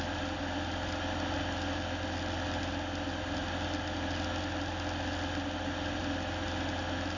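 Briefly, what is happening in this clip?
Single-engine Cessna's piston engine and propeller droning steadily in flight, heard from inside the cockpit: a strong low hum with a steady higher tone over it, unchanging throughout.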